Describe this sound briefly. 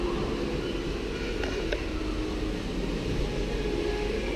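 Lobby ambience.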